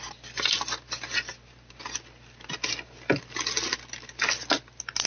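Light handling of paper cardstock: soft rustles and small ticks as card pieces are moved and pressed down with foam adhesive dimensionals, with one louder tap about three seconds in.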